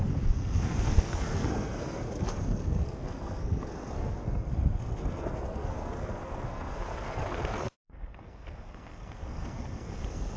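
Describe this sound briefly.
Sea surf washing up over a pebble beach, with wind buffeting the microphone.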